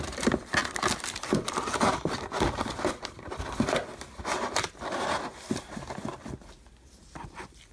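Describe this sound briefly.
Cardboard trading-card hobby box being opened and its foil-wrapped card packs taken out and handled.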